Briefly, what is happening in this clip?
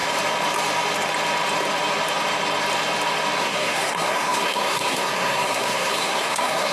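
Plastic toy train track sections being handled and fitted together: light plastic clicks and rattles.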